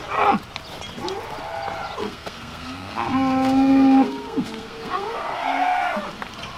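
Dairy cows mooing several times, one call after another; the longest and loudest moo comes about three and a half seconds in.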